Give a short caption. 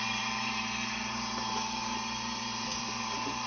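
Marine air-conditioning unit running: a steady hum with a few held tones.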